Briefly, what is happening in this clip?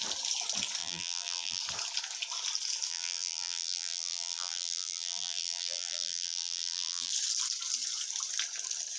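Strong jet of water gushing steadily from the open end of a 1-inch pipe, driven at full pressure by a 12 V DC water pump, splashing as it lands.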